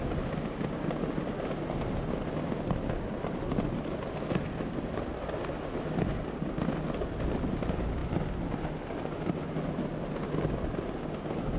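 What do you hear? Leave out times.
Many fireworks going off together: a dense, continuous barrage of bangs and crackling with no pause.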